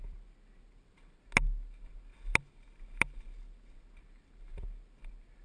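Sharp knocks and clunks from a dirt bike jolting down a steep, rocky trail over a low rumble. There are four loud ones, the first about one and a half seconds in and the last near five seconds.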